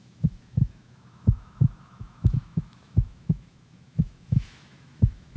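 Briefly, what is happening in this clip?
Low, steady thumping beat in a heartbeat rhythm.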